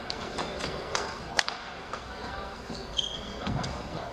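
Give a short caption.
Badminton play on a gym's hardwood floor: sharp racket strokes on the shuttlecock and frequent short squeaks of sneakers.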